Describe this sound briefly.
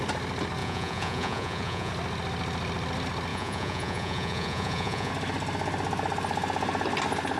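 Caterpillar E140 hydraulic excavator's diesel engine running steadily, pulling harder several times as the boom and bucket dig into the soil. A few sharp knocks stand out over it.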